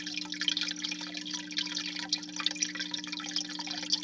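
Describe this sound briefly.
Aquarium filter outflow splashing and trickling steadily into the tank water, with a steady low hum underneath.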